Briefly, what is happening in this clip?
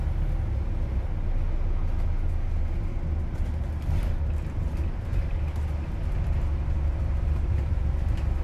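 Alexander Dennis Enviro400H MMC diesel-electric hybrid double-decker bus on the move, heard from the lower deck: a steady low drone of the drivetrain mixed with road noise.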